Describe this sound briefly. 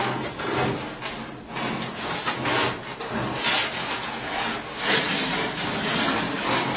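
Irregular scraping and creaking with scattered clicks and knocks, as of an object dragged and rubbed against a hard surface, echoing in a small room. The sounds come in uneven swells with no steady rhythm or pitch.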